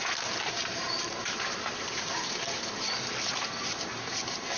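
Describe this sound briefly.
Outdoor ambience.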